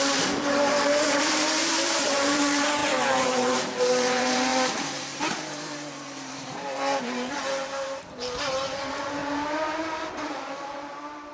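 Ferrari 550 GT's V12 engine at racing revs, climbing in pitch and dropping back again and again as it shifts and brakes through the bends. It fades out near the end.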